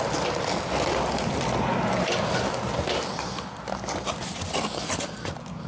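A cardboard shipping box being opened and its contents handled: a loud rustle of a cardboard flap being pulled back at the start, then scattered crinkles and light knocks as packing is moved about.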